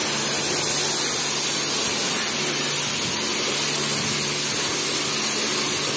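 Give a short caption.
High-pressure water spray from a self-service car-wash wand, hissing steadily, with a low hum coming and going underneath.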